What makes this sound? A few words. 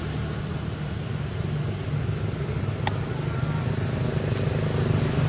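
vehicle engine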